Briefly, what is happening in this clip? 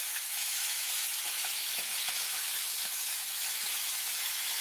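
Beef steaks sizzling steadily in hot butter and oil in a frying pan as they are turned over, with a few faint clicks. The butter and oil are sizzling, which is the sound the cook wants to hear while searing.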